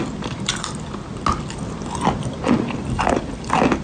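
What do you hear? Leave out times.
Close-up biting and chewing of a block of wet chalk.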